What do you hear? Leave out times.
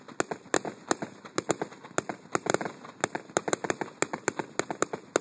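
Fireworks.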